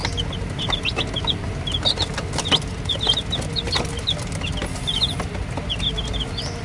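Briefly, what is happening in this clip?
A brood of newly hatched chicks peeping nonstop: many short, high chirps, each sliding down in pitch, overlapping in a busy chorus over a steady low rumble, with a few sharp clicks.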